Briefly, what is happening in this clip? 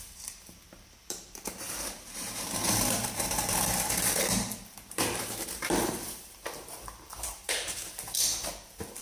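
A cardboard parcel being opened with a snap-off utility knife, with scattered scrapes and clicks of the blade and flaps.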